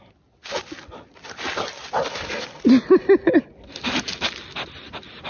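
A dog panting and sniffing at close range, with a quick run of four short pitched calls about three seconds in, the loudest moment.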